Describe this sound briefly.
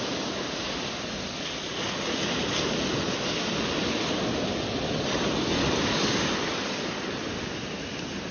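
Ocean surf breaking and washing up a sandy beach, with wind buffeting the microphone.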